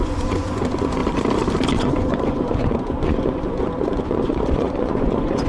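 Fat-tyre e-bike (Aniioki A8 Pro Max) riding over a bumpy grassy dirt trail: tyre and frame rumble with scattered knocks and rattles over bumps, the loudest about one and a half seconds in, under a faint steady motor whine.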